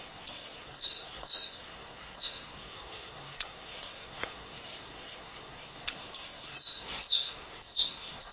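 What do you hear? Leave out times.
A small songbird calling.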